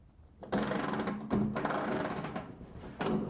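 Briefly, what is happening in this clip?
A single click.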